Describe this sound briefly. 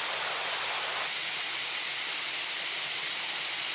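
Water pouring over a small weir in an irrigation canal into the pool below: a constant, even rushing.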